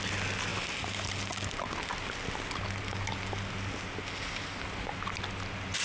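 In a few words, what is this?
frying pan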